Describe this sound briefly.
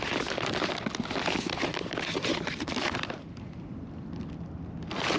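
Brown paper cookie bag crinkling and rustling as it is handled and a hand reaches inside.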